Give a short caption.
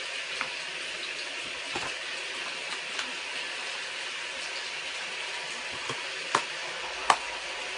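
Steady hiss of falling rain, with a few light clicks and knocks on top.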